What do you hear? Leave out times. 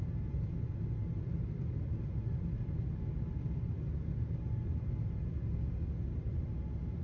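A Boeing 777-300ER's GE90-115B turbofans at takeoff thrust, heard inside the cabin near the wing. A loud, steady, deep rumble with a faint steady whine above it carries through the takeoff run and into the initial climb after liftoff.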